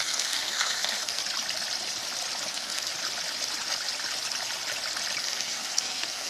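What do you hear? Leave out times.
Small, shallow stream trickling and splashing in two little spills over low, flat stone ledges: a steady water sound.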